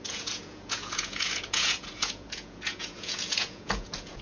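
Baking paper crinkling and rustling in a round metal tray as hands press and stretch soft yeast dough into it: a run of quick, irregular, crisp crinkles, with a soft dull thud near the end as the palms press the dough flat.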